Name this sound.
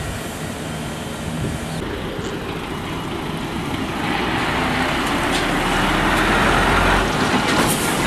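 truck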